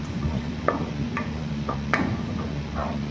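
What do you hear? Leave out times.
Wooden spatula stirring and scraping thick masala gravy with yogurt around a non-stick kadai as it fries, in irregular scrapes and soft clicks over a steady low hum.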